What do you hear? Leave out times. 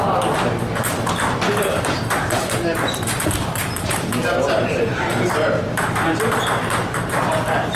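Table tennis balls ticking off paddles and the table in quick rallies, with more clicks from play at the neighbouring tables, over people talking.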